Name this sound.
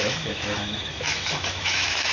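corn husks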